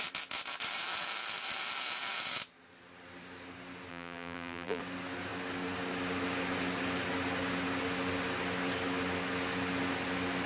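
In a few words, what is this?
welder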